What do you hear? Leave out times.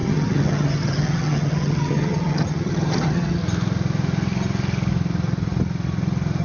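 Small motorcycle engine running steadily, heard close while riding.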